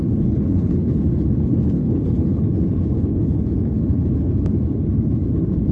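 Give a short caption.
Jet airliner cabin noise during the takeoff roll and climb-out: a loud, steady, low rumble of the engines at takeoff power and the rushing air.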